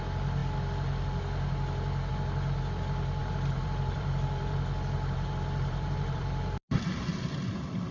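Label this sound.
combine harvester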